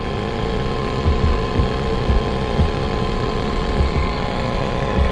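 Portable electric tire inflator running with a steady motor hum and whine as it pumps air into a trailer tire.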